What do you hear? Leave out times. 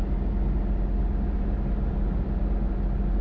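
Vehicle cruising at speed on a smooth paved highway: a steady engine drone with road and tyre noise underneath.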